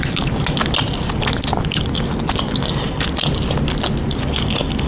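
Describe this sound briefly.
A person chewing crunchy candy with the mouth closed, close to the microphone: irregular sharp crunches and clicks.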